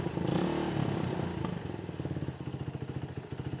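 Suzuki Raider 150 single-cylinder four-stroke engine idling, its speed swelling slightly about half a second in and then settling. The owner puts the idle trouble down to an undercharged battery.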